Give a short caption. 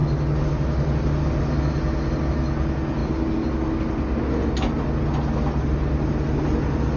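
Bizon combine harvester's diesel engine running steadily as the combine drives along a road, heard from the driver's seat in the cab.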